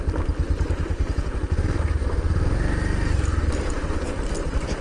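Motorcycle engine running at low speed over a rough, stony dirt track, a steady low engine note with scattered light clicks and clatter.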